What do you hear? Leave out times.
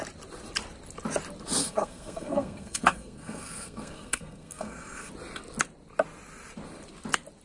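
A person eating rice and beef curry by hand: wet chewing and lip-smacking with many irregular sharp smacks, along with fingers scraping and squishing the food on the plate.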